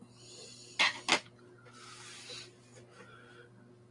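A fly-tying bobbin holder with white thread picked up and handled: soft rubbing and scratching, with two sharp clicks about a second in.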